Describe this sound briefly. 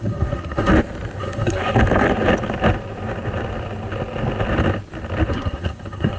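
Muffled underwater sound picked up by a camera in a waterproof case submerged in a river.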